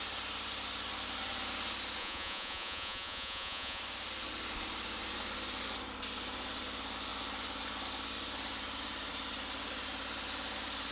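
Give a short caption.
Compressed-air spray gun hissing steadily as it sprays a coat of sealer primer onto a car body.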